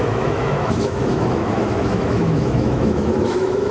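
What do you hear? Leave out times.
LMP3 prototype's Nissan V8 idling loud and uneven, with a rough, crackling burble for much of the time.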